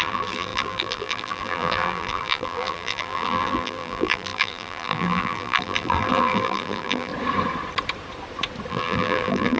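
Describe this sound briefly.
Underwater ambience picked up by a submerged camera: a faint, muffled murmur of moving water with many scattered sharp clicks and crackles, swelling a little louder now and then.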